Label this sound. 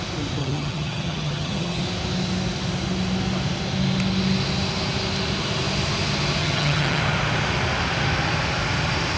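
jet engine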